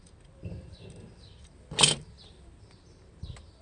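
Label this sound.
hand tools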